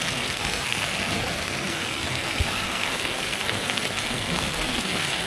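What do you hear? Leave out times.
A large wide pan of shengjian buns (chive-and-vermicelli filling) and flat pan-fried meat dumplings sizzling in oil, a steady continuous hiss.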